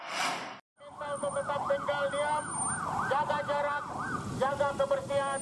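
A short rushing burst of noise, then a vehicle siren wailing rapidly up and down, about two sweeps a second. A voice joins near the end.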